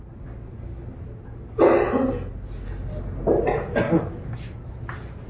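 A person coughing: one loud sudden cough about one and a half seconds in, then two shorter coughs around three and a half seconds in, over a low steady hum.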